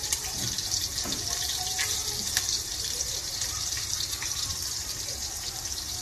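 Breaded shrimp frying in hot olive oil: a steady sizzle with scattered crackles and pops.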